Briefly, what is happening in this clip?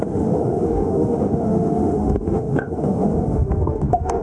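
River water gurgling and washing, heard muffled through a submerged camera, with frequent short knocks throughout.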